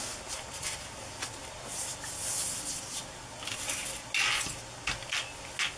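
Hands handling paper and small craft pieces on a cutting mat: soft rustling and rubbing, then a few light clicks and taps near the end.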